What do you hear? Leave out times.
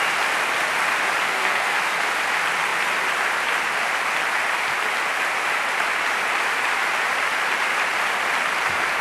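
Audience applauding, a dense, even clapping that holds at a steady level.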